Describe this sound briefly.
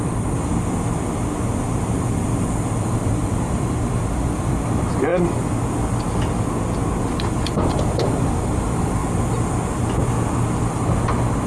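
Steady low machine hum, with a few sharp clicks from pliers and other hand tools working on electrical wire.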